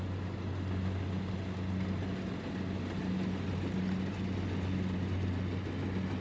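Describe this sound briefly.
Kubota DC-70 Plus rice combine harvester running steadily while cutting and threshing: a steady low engine hum under a broad mechanical rush.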